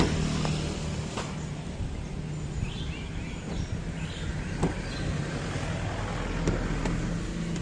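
Car engine idling with a steady low hum. A click at the start as the door handle is pulled, then a few light knocks as someone gets in.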